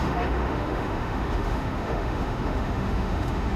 Berlin: Vermessungspunkt Friedelstraße / Maybachufer - Klangvermessung Kreuzkölln ::: 27.10.2010 ::: 14:57
Berlin, Germany, 27 October